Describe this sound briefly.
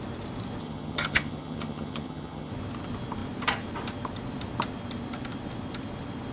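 LEGO plastic pieces being handled and pressed together: a scattered series of short, sharp plastic clicks and snaps at irregular intervals, over a faint steady low hum.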